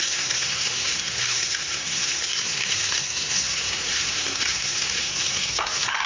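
Salmon fillets sizzling steadily as they fry in a frying pan. A short clatter stands out about six seconds in.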